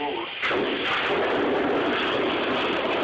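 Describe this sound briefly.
A submarine diesel engine being started.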